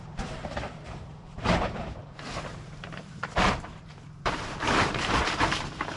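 Two sharp knocks about two seconds apart, then a plastic tarp rustling and crinkling for a second or so as it is pulled and handled.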